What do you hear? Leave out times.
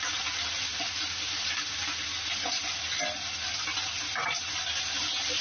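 Vegetables frying in oil in a stainless steel frying pan on a gas stove, a steady sizzle while they are stirred with chopsticks.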